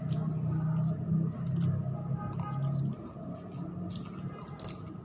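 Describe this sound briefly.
A fork and spoon clinking and scraping against a glass bowl of fried instant noodles.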